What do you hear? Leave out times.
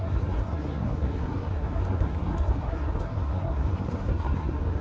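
1980 BMW E23 735i's straight-six engine running at a steady cruise, heard from inside the cabin along with a low tyre and road rumble.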